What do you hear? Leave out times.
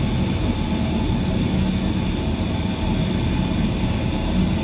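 Hurco 5-axis CNC machining centre running a program, a steady machine whine and hum with a thin high tone.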